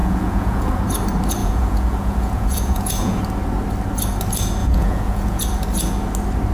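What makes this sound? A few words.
scissors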